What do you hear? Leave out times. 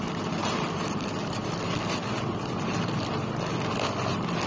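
Plastic courier mailer bag and clear plastic wrapping crinkling and rustling as a parcel is opened by hand, with two sharp clicks along the way.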